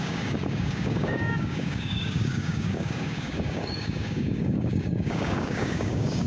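Wind buffeting the microphone of a phone carried on a moving bicycle: a steady low rush of wind noise.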